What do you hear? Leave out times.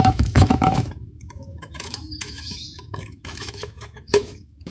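Scissors cutting through a thin plastic mineral-water bottle: a quick run of snips and plastic crackling.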